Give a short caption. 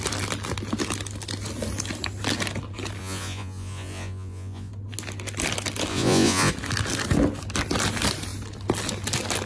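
Thin plastic courier mailer bag crinkling and rustling in irregular bursts as it is handled and pulled open by hand, with a faint steady low hum underneath.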